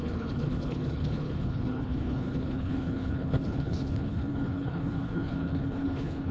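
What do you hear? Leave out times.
Steady running noise heard from inside a moving vehicle.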